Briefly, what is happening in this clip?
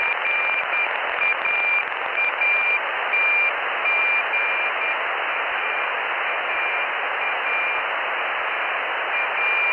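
Morse code telemetry beacon from the Jugnu CubeSat, heard as a receiver's CW audio: a single high tone keyed on and off in dots and dashes over steady band-limited receiver hiss.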